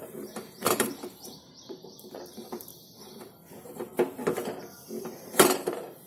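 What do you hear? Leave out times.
A knife cutting set besan barfi in a round metal plate: the blade clinks against the plate at irregular intervals as each cut is pressed through.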